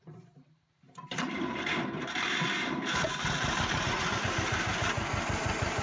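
John Deere 520's two-cylinder engine started cold after sitting about a month: it turns over for about two seconds, catches with a sharp pop about three seconds in, and settles into a steady run of evenly spaced firing pulses.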